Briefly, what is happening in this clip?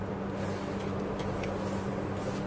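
Paintbrush stroking wet watercolour across paper.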